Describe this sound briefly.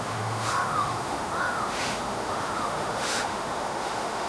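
Hand hoe chopping into and scraping loose soil to build up a ridge.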